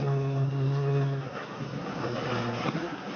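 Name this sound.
motorboat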